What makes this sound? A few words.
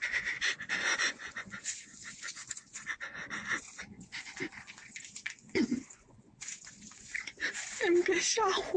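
breathing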